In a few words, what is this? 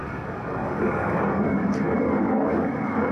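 machine noise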